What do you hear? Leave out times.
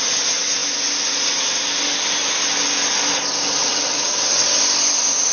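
Hypertherm Powermax 105 air plasma torch cutting through a 20 mm-wall mild steel pipe: a loud, steady hiss.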